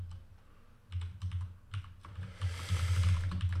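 Typing on a computer keyboard: a run of key clicks, a few at first, then quicker and denser from about a second in.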